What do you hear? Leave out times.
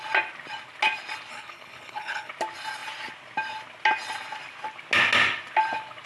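A plastic spatula scrapes fried spinach out of a non-stick frying pan into a metal cooking pot, with sharp knocks that set the pan ringing briefly.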